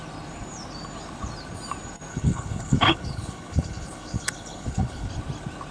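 Small birds chirping in the trees over a steady low outdoor background, with a cluster of low thumps and a short rough burst about three seconds in, and a sharp click a little later.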